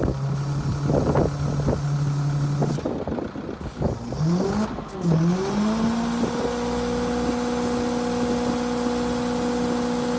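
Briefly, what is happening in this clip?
Mitsubishi Canter truck engine running and revving up to a steady higher speed to drive the UNIC crane's hydraulics while the boom and hook are worked.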